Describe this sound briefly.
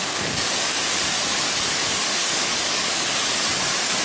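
Large waterfall crashing onto rocks at close range.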